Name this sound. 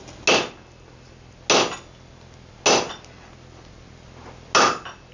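hammer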